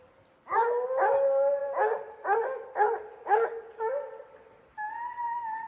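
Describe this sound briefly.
Redbone hounds baying on a mountain lion chase: a quick run of short chop barks.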